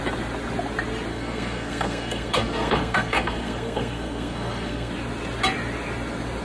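A ladle knocking and scraping against a stainless steel pot while scooping hot jelly: a quick run of four clicks near the middle, then one more knock a couple of seconds later.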